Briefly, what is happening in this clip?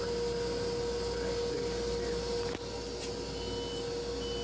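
Toilet in an M7 railcar restroom flushing.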